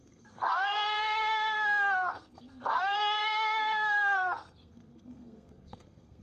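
Domestic cat giving two long, drawn-out yowls in a row, each about a second and a half, the pitch rising slightly and then falling away at the end of each.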